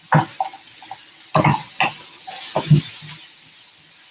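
Wooden spatula stirring diced raw sweet potatoes in a nonstick skillet, with a few light knocks and scrapes of the spatula against the pan.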